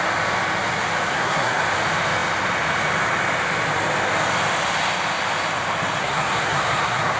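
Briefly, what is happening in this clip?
Claas Jaguar 980 forage harvester chopping maize, its V12 diesel and chopper drum running loud and steady under load.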